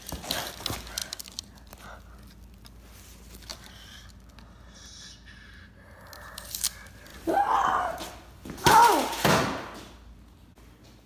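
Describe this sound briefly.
A few heavy thuds and knocks.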